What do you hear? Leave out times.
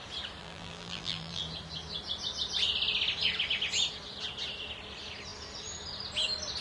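Small songbirds singing and chirping, with several rapid high trills and short sharp calls.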